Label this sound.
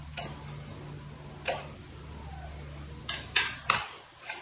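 hand tool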